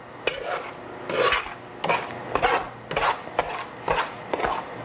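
A metal spoon scraping and stirring cream of wheat roasting in ghee across the bottom of a metal frying pan, in regular strokes about two a second, kept moving so it does not stick to the bottom.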